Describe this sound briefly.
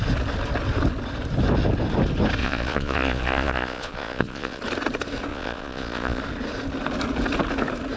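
Mountain bike rolling down a rocky dirt singletrack: tyres crunching over dirt and loose stones, with the chain and frame rattling on the bumps.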